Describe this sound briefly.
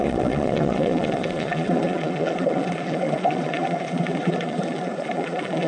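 Underwater water noise.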